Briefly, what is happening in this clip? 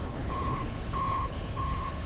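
The tail end of a freight train of autorack cars rolling past, wheels clacking over rail joints.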